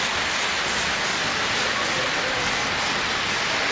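O-gauge three-rail model train rolling past on the track, a steady rushing rumble of wheels on rail.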